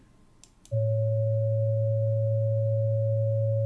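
Two steady pure sine tones sounding together from about a second in: a low A at 110 Hz and a C-sharp at 554.4 Hz, the equal-tempered piano pitch of the major third. This C-sharp sits about 13 cents sharp of the A's natural 550 Hz harmonic, so the pair is a slightly out-of-tune major third compared with just intonation.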